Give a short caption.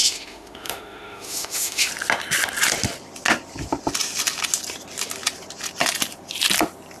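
Foil trading-card pack wrappers crinkling and tearing as gloved hands handle and open packs, in irregular bursts with scattered sharp clicks and taps.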